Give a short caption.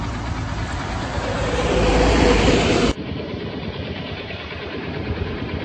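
Motor scooter engine running.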